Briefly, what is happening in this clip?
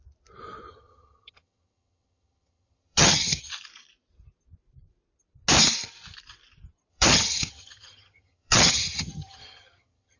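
Rifle shots.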